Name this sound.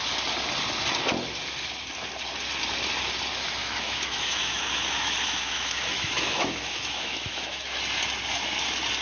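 concrete pump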